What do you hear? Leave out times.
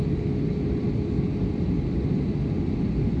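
Airbus A320-200 cabin noise heard from a window seat during descent.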